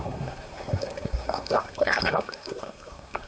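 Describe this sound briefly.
Water gurgling and bubbling around a camera held underwater.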